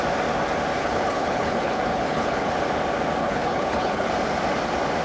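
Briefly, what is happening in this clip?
Class 47 diesel-electric locomotive's Sulzer twelve-cylinder engine idling steadily while the locomotive stands.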